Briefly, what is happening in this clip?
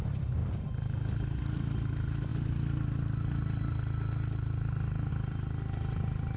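Motorcycle engine running steadily as the bike is ridden along a rough dirt track, with a heavy low rumble throughout.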